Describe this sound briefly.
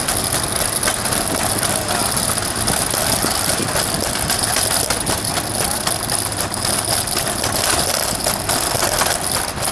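City street noise: steady traffic and engine noise with frequent small clicks and rattles.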